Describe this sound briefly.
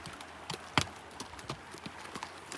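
Horse hooves clip-clopping at a walk on a rocky dirt trail.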